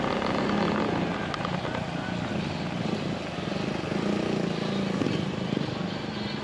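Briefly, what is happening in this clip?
Small Honda 125 motorcycle engine running steadily while the bike is ridden at low speed, its pitch rising and falling slightly.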